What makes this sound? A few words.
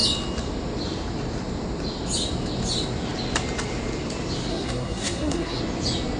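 scissors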